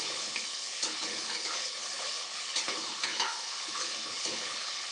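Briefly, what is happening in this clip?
Onions, garlic-ginger paste, turmeric and salt sizzling steadily in hot ghee in a cooking pot while being stirred. A spoon knocks against the pot now and then.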